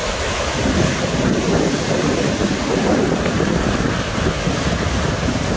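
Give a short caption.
Wind buffeting the microphone in uneven gusts, over a steady wash of surf breaking on the beach.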